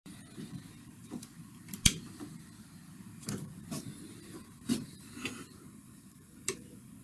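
Handling noise from a handheld camera moving through a small wooden shed: a steady low rumble with a series of knocks and clicks, the sharpest about two seconds in.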